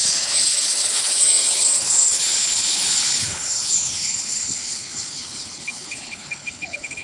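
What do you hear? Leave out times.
A 90 mm electric ducted fan on a Freewing F-104 Starfighter RC jet, run on 8S power, going to full throttle for takeoff.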